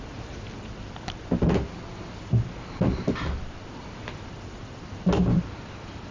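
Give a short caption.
A kitten's paws knock and thump on the lid of a clear plastic storage box as it jumps onto it and clambers about.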